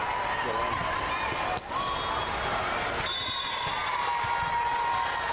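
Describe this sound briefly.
The din of a busy indoor volleyball tournament hall: many voices and players' calls, with volleyballs being struck and bouncing on the courts.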